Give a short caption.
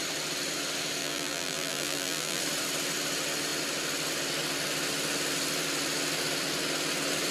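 Kubota MZ755 tractor's diesel engine running steadily as it works across the field, growing gradually louder as it comes closer.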